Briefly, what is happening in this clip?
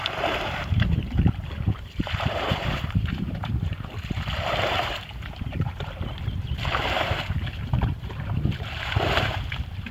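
Wind buffeting the microphone in uneven gusts.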